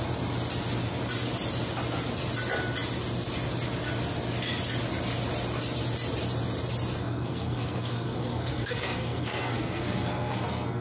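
Water boiling in a stainless-steel pot, a steady bubbling hiss over a low hum, with scattered light metal clinks at the pot as pieces of glutinous rice dough are dropped in one by one.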